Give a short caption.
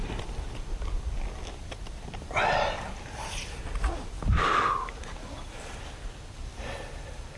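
A rock climber's heavy breathing.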